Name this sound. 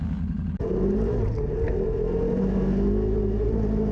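ATV engine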